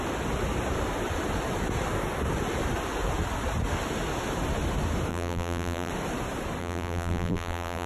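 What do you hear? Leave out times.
Steady rushing of the James River's rapids below, mixed with wind blowing on the microphone.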